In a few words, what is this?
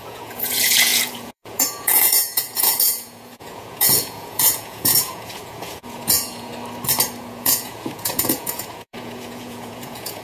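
pressure cooker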